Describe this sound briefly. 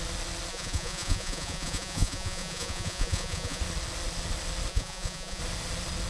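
Multirotor camera drone's motors and propellers running steadily, heard from its onboard camera: a constant whine made of several high steady tones over a rough low rumble.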